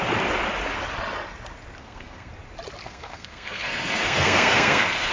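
Sea waves washing in, in two surges of surf noise: one at the start that eases off about one and a half seconds in, and a louder one that builds from about three and a half seconds in and fades near the end.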